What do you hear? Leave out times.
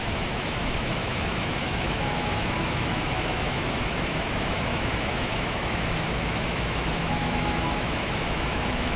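Heavy rain falling in a steady hiss, splashing into puddles on a muddy farmyard.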